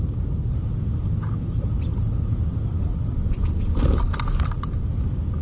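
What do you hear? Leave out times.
A steady low rumble outdoors.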